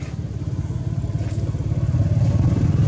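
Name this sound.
engine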